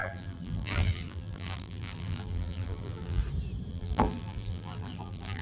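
Backyard chickens: a rooster's crow trails off at the very start, then a few short clucks and rustles from the flock.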